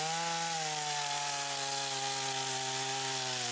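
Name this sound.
chainsaw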